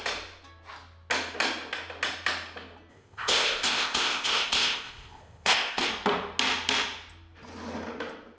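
Hammer and wooden-mallet blows on the cedar-stave shell of an oke-daiko barrel drum bound with iron hoops, as the hoops are driven down to tighten the staves. The blows come in quick runs of about three to four a second with short pauses between, some leaving a brief ring.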